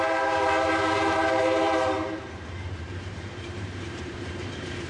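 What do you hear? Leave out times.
BNSF GE diesel locomotive sounding its multi-chime air horn in the grade-crossing pattern (long, long, short, long) over the rumble of its engine and wheels clattering on the rails.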